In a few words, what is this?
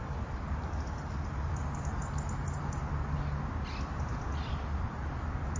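bird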